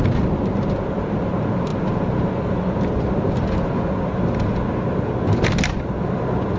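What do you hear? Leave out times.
Steady engine and tyre noise of a car driving along a winding road, heard from inside the cabin, with a few short clicks.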